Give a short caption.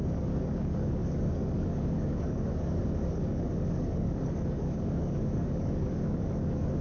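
Alpi Pioneer 300's engine and propeller running steadily in flight, heard from inside the cockpit.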